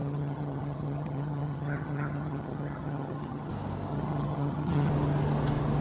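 A steady low mechanical hum, like a distant engine, that grows louder about five seconds in, with a few faint short bird calls around two and three seconds in.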